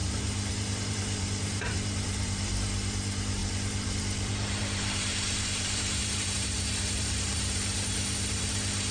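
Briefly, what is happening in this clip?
Hot-air rework station blowing heated air onto a circuit board to desolder chips: a steady hiss of air over a low hum.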